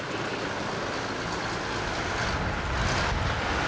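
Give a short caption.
Traffic and crowd noise with a murmur of voices.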